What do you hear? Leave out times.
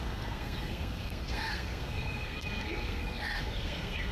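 Outdoor park ambience.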